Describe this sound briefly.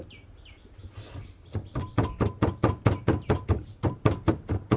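A bird calls repeatedly with quick, falling chirps.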